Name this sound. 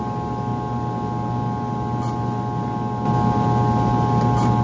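drone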